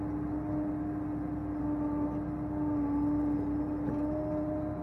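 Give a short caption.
Case IH tractor's diesel engine running with a steady drone, heard from inside the cab while it drives with a round bale on the front loader.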